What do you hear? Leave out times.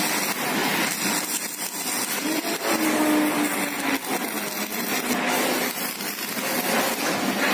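Electric arc welding on steel plate: the arc crackles and sputters steadily, with a few sharp knocks among it.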